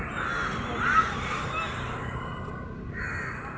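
A crow cawing a few times in the first two seconds, the loudest call a little over a second in, over a steady background of noise.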